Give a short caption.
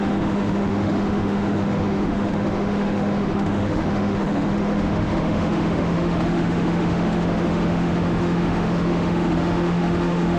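Model aircraft's motor and propeller droning steadily and loudly right in front of the microphone.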